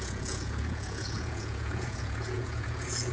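YuMZ-6 tractor's four-cylinder diesel running steadily while the tractor drives along, heard from inside the cab, with short light rattles now and then.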